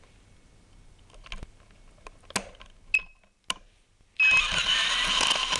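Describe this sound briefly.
Small robot's motors and body heard through its onboard camera: a faint low hum with scattered clicks.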